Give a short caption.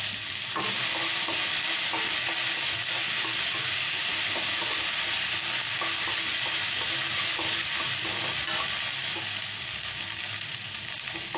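Chopped vegetables sizzling in oil in a kadai while a spatula stirs and scrapes the pan.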